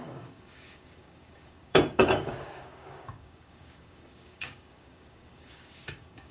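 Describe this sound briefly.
Polish stoneware pottery being handled and set on wooden shelves.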